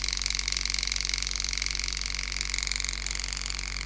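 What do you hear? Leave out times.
Super EZ graver hand-engraving handpiece with a 98-degree carbide cutter striking into 304 stainless steel.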